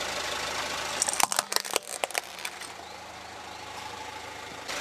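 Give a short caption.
Hard plastic toys (toy monster trucks, a transforming robot car, a dinosaur figure) cracking and snapping as a car tyre rolls over and crushes them. This comes in five short bursts of sharp cracks, between steady stretches of the car's engine running.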